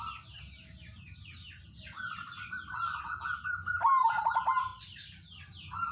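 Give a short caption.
Male zebra dove (perkutut) singing.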